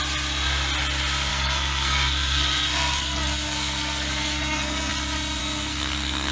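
Align T-Rex 700E electric radio-controlled helicopter in flight: a steady electric motor whine with the hum of its spinning rotors.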